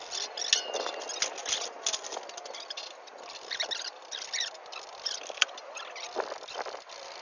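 Hand-cranked material lift's winch being wound to raise a heavy glulam beam: a string of irregular metallic clicks and clinks, with a brief squeak about half a second in.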